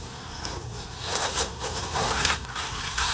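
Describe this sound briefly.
Masking tape and plastic masking sheet being pulled and torn off, with a dense crinkling and crackling and sharp tearing snaps.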